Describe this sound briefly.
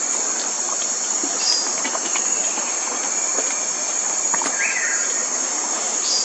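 Steady high-pitched insect chorus.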